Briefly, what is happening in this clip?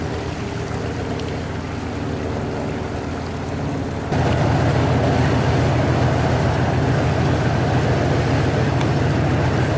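Diesel engine of a passing inland cargo barge running, a steady low drone with a few held tones.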